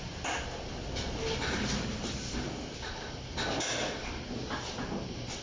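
Rear of a 1956 Ford F100, sitting on a caster wheel dolly, being pushed by hand across a concrete floor: a low rolling rumble from the casters with several sharp knocks and clunks from the loose bed sheet metal, the loudest about three and a half seconds in.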